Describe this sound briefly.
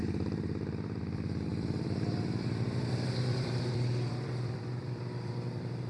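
Motorcycle engines passing close by one after another on a winding road, rising and falling in pitch as the riders work the throttle through the bends.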